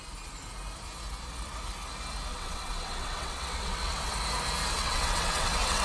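Film soundtrack drone: a low rumble under a hissing wash, swelling steadily louder.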